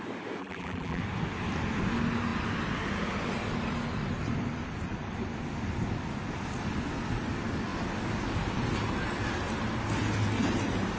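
Road traffic with heavy trucks, including a Mercedes-Benz Actros tractor unit, passing close, their diesel engines running under a steady rush of tyre and traffic noise. A short hiss comes near the end.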